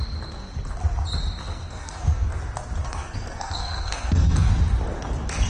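Table tennis rally: the ball clicking off bats and table, sports shoes squeaking on the hall floor, and heavy footwork thumps, the loudest about four seconds in.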